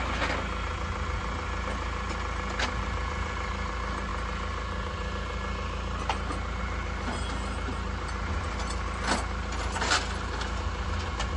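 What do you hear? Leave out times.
Flatbed tow truck's engine idling steadily with a low rumble.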